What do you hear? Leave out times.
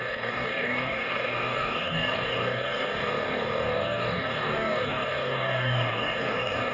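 Triumph Tiger 800's three-cylinder engine under way on the motorcycle, its pitch climbing as it accelerates and falling as it slows, several times over.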